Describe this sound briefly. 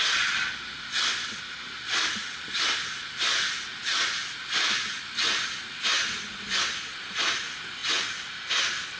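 Steam-locomotive sound from the sound decoder of a Märklin Trix 22960 model of the BR 96 Mallet, played through the model's small speaker.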